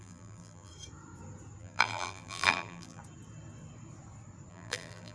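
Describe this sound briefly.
Kitchenware clinking as the pizza pan and dishes are handled.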